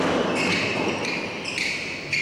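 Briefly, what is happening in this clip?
Tennis balls struck by rackets and bouncing during a rally, with the hits and bounces echoing in a large covered hall.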